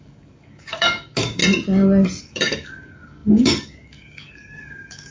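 A few sharp clinks of a plate and cutlery being handled while eating, with a couple of brief murmured hums.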